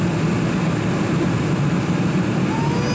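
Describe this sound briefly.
Steady cabin noise of a Boeing 747-400 airliner in flight over the wing: a low, even rumble of engines and airflow.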